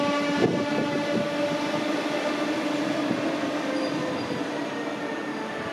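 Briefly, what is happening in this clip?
Regional train of double-deck coaches with an electric locomotive running past. An electric whine slowly falls in pitch.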